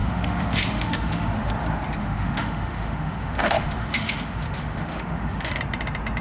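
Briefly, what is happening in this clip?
Scattered metal clicks, knocks and scrapes of hand tools prying a seized brake caliper loose from a Chevrolet 2500HD's front brake, over a steady low hum. The caliper is stuck, which the mechanic takes as a sign of worn calipers.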